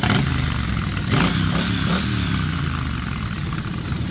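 Motorcycle engine running, revved up briefly about one and a half seconds in.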